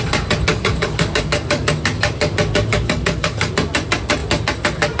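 Metal spatulas striking a large iron tawa griddle in a fast, steady rhythm of about seven sharp clacks a second, chopping and turning frying liver, over a low sizzle.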